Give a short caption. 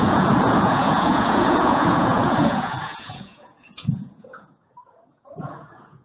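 Storm noise.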